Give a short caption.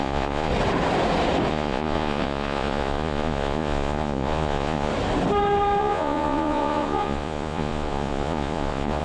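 Diesel-hauled heritage train heard from a carriage window: steady running rumble of the train.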